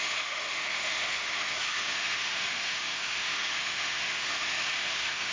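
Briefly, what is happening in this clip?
Sliced onions frying in oil in a frying pan, sizzling, with a wooden spoon tapping and scraping the pan as they are stirred.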